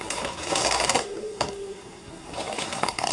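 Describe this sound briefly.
Plastic snack bag crinkling and rustling close to the microphone as it is handled, in irregular bursts with short quieter gaps. A faint simple tune of single held notes plays underneath in several short phrases.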